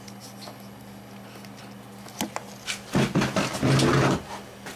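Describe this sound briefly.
Handling noise at a workbench: a few sharp clicks.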